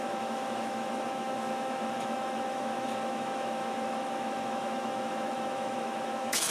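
MIG welder humming steadily with its fan running. About six seconds in, a single tack weld is struck: a loud burst of crackling arc hiss lasting about a second.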